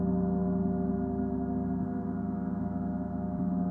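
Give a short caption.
Gong played continuously, a sustained wash of many overlapping steady tones over a deep hum.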